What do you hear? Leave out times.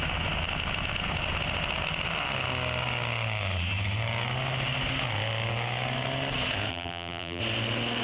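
Diesel semi-truck engines running hard in a drag race.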